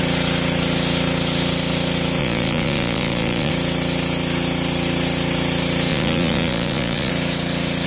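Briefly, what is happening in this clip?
Pressure washer running steadily: the pump hums under the hiss of its high-pressure spray jet hitting stone paving.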